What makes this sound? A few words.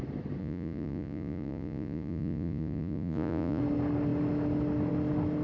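motorcycle engine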